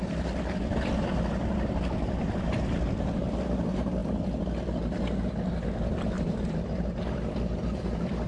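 Strong wind buffeting the microphone as a steady low rumble, which cuts off abruptly into silence near the end.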